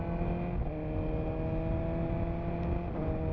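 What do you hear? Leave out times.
BMW S1000RR's inline-four engine accelerating hard, pitch climbing and dropping back with each of several upshifts.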